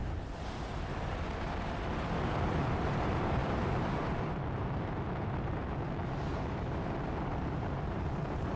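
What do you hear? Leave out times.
Rocket launch.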